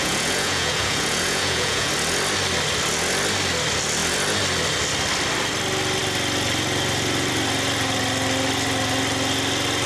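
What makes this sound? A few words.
scooter engine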